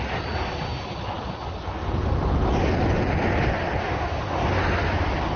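A road vehicle passes by on the highway, its tyre and engine noise building, peaking about halfway through and fading again, with wind rumbling on the microphone.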